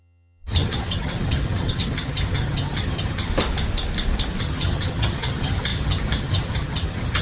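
Rain pattering on a window, many small irregular ticks over a low steady rumble, starting about half a second in.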